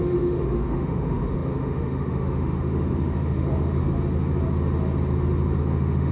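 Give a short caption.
Cabin sound of a Class 156 diesel multiple unit: the underfloor Cummins diesel engine drones steadily under a rumble of wheels on the track.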